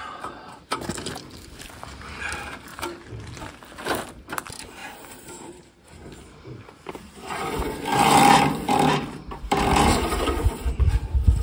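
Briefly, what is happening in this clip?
The band wheels and blade of a Woodland Mills portable bandsaw mill being turned over by hand.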